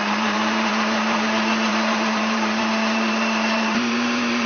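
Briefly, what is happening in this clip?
A few faint sounds and sharp knocks and clicks.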